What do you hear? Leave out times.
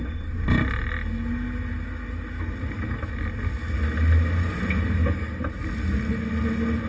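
1988 Jeep Wrangler YJ crawling up a rocky trail, its engine running low under load with the level rising and falling, and a couple of sharp knocks as it goes over rock.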